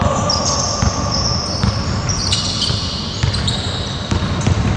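Basketball bouncing on a hard indoor court in irregular thuds, with sneakers squeaking now and then, echoing in a large gym hall.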